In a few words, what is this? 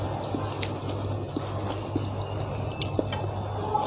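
slurping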